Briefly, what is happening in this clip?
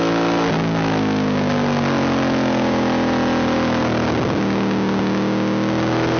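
Racing motorcycle engine heard from the bike, its revs rising and falling through the corners.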